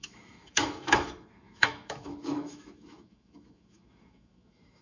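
Metal parts of an Antminer L3+ crypto miner being handled as its cooling fan is fitted back onto the case: three sharp knocks in the first two seconds, then a few softer scrapes and clicks.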